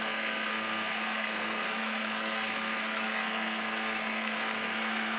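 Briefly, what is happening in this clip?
Electric stand mixer running, its beater churning cookie dough in a stainless steel bowl with a steady motor whine.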